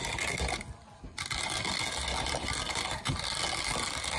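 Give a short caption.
Hand-cranked wooden box coffee mill grinding whole coffee beans: a continuous gritty crunching and rattling as the crank turns, stopping briefly a few times.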